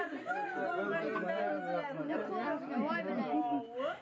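Several people talking at once, their voices overlapping in lively chatter.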